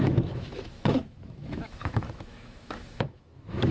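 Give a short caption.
Skateboard wheels rolling on a plywood bank ramp.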